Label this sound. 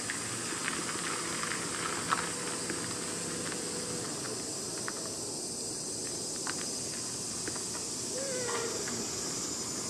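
cat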